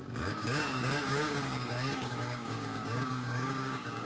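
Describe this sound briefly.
Ski-Doo snowmobile engine revving up and dropping back several times while the sled is driven at a loading ramp.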